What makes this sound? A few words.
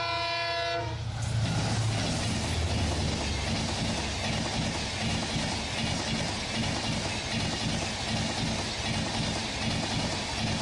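train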